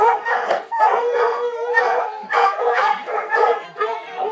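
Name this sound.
dog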